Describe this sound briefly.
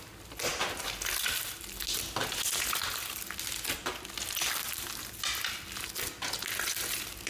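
Hands squishing, stretching and pressing slime mixed with beads, sequins and glitter.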